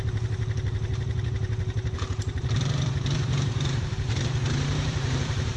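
ATV engine pulling under load through a deep, water-filled mud rut, its low pulsing rumble rising in pitch and getting louder about halfway through as the throttle opens, with muddy water splashing.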